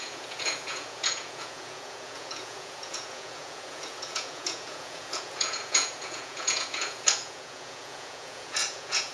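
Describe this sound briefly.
Counterweight rod of an Orion AstroView EQ mount being worked into place by hand.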